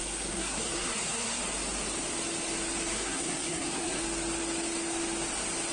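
Steady mechanical hum and hiss, with a faint held tone that drops out a few times.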